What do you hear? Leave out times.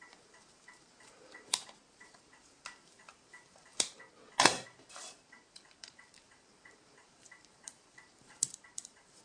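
Small steel screws and a screwdriver clicking and clinking against metal as screws are refitted to the resetting-crank plate of an Odhner pinwheel calculator's carriage. The clicks are irregular and sharp.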